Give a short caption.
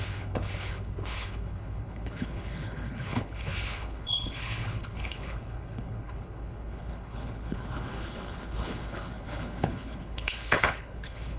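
Hands handling and opening a corrugated cardboard shipping box: cardboard scraping and rubbing, packing tape being cut along the seam, and many small clicks and taps.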